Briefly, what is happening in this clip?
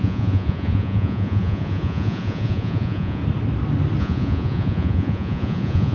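Freight train cars rolling past on the rails: a steady rumble of steel wheels with clickety-clack over the track.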